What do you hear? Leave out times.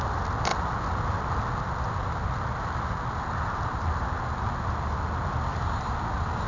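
Steady low rumble of wind buffeting the camera's microphone.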